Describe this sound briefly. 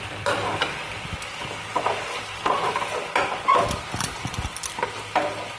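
Fried chicken pieces sizzling in a hot sauce in a nonstick frying pan while a spatula stirs and tosses them.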